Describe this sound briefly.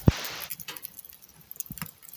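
Wood log fire crackling: constant small snaps and ticks from the burning logs and embers.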